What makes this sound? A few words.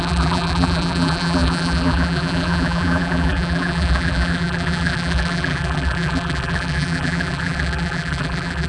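diesel engine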